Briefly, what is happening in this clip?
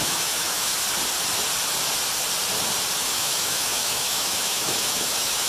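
Waterfall cascading down a rock face, a steady rushing hiss of falling water and spray.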